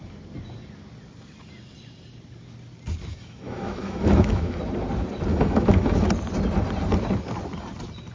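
Kayak paddling: after a quiet stretch, an irregular run of knocks and splashing starts about three and a half seconds in and carries on for several seconds.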